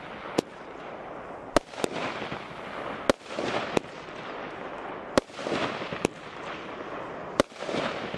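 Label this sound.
firework cake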